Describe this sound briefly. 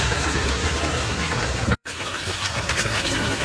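A steady rushing noise like running water.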